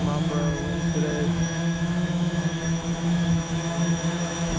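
Y6 coaxial multirotor's six brushless motors and propellers holding a low hover: a steady droning hum with a high whine above it.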